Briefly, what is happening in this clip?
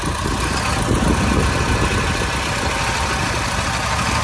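Large modern tractor's diesel engine running steadily under load as it pulls a reversible plough through wet soil.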